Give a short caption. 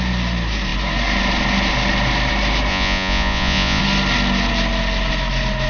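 Motorcycle engine running at road speed, its pitch rising and falling with the throttle through the bends, over a steady rush of wind.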